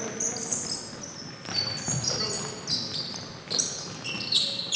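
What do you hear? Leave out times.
Basketball game on an indoor court: sneakers squeaking in many short, high chirps on the gym floor as players cut and stop, with a basketball bouncing.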